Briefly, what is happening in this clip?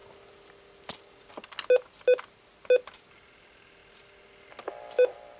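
Telephone dial tone from a desk phone's speakerphone, with a few digits keyed in as short touch-tone beeps.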